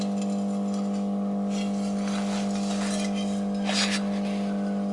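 Thin tack-welded steel sheet pieces scraping and clinking as they are handled and turned, with a sharp clink about four seconds in and another near the end. A steady electrical hum runs underneath.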